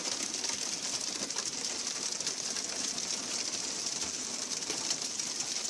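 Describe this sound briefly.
Steady rushing hiss of water: the spray jets and splashing sea alongside a pole-and-line tuna boat.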